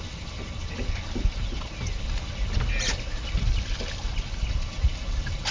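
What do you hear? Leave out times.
Wet cast-net line being hauled in hand over hand, water trickling and dripping off the rope and net. A few knocks follow.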